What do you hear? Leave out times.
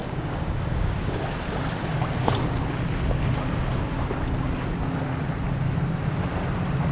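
Small sea waves lapping and sloshing around a wading angler's legs, with wind buffeting the microphone.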